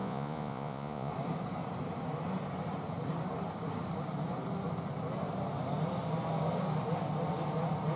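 A pack of 125 cc two-stroke underbone racing motorcycles running together on a starting grid, many engines idling and revving up and down at once into a dense, steady mix of rising and falling engine notes.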